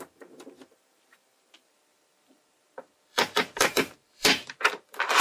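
Small magnetic balls clicking as they snap together: a few faint ticks at first, then about six sharp clicks in quick succession a little past halfway, followed by a short clattering rattle of many balls near the end.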